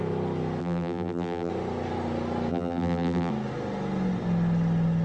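Gasoline Dodge Ram pickup's engine at full throttle, pulling a weight-transfer sled. Its pitch sags slowly as the sled's load builds, then holds steady and a little louder near the end.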